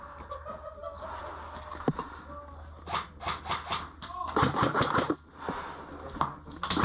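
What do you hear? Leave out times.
Airsoft game sounds: players' voices, none clear enough to make out.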